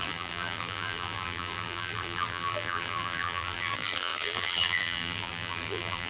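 Rainforest ambience: a steady high drone with scattered small chirps, and a louder rustle of leaves and branches about four and a half seconds in as a Bornean orangutan climbs through the tree.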